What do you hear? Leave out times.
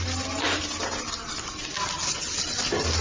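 Sliced onions sizzling in hot oil in a pan on a gas stove, with small pops, while a spatula stirs and scrapes them.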